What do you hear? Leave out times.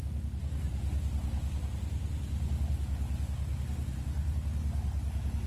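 A tour boat's engine running steadily at cruising speed, heard from on board as a loud, even, low rumble with some water and wind noise over it.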